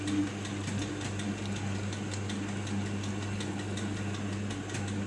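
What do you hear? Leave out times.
Steady low electric hum, with faint scattered crackles from the pan of chicken stew simmering on the stove.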